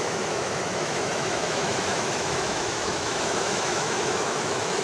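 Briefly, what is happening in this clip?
Ocean surf breaking and washing up a sandy beach: a steady rushing of waves and foam that swells gently now and then.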